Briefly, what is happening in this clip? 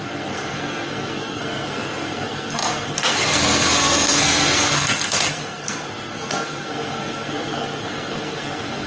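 Brother 814 industrial buttonhole sewing machine, fitted with a new 50- and 26-tooth gear pair to make it run faster. Its motor hums steadily.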